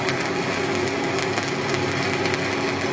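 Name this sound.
MIG welder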